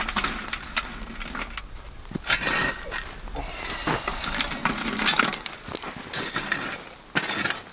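Lumps of hot charcoal shovelled from a fire and tipped onto a tin lid, clinking and scraping in several bursts as the shovel scoops and dumps them.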